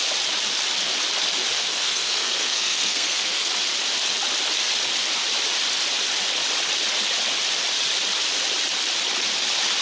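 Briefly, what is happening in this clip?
Shallow, fast-flowing river water rushing steadily: an even, unbroken hiss.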